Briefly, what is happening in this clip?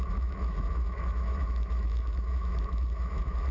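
Loud, steady wind buffeting the microphone of a handlebar-mounted action camera on a moving road bike, mostly a heavy low rumble, with the hiss of tyres on asphalt.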